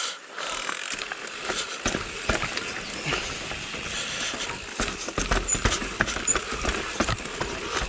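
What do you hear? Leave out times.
E-mountain bike riding down a rough forest singletrack: tyres rolling and skidding over dirt, roots and rocks, with the bike's frame and chain rattling and many short knocks as it hits the bumps.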